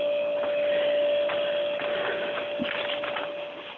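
A faint, steady hum holding one tone, with a few light clicks scattered through it.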